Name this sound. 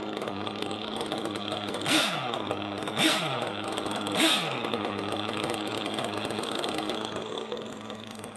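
nitro RC engine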